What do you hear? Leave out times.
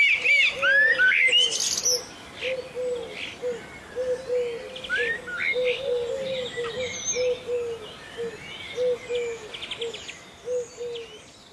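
Blackbird singing: a series of warbled phrases separated by short pauses, some ending in a high twitter.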